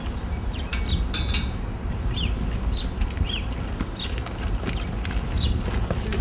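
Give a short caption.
Residential street ambience.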